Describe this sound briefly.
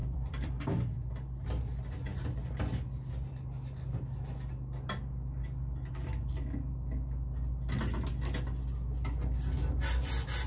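Copper refrigerant tubing being sanded with a strip of sand cloth, rubbed back and forth in fast strokes to clean the pipe before brazing.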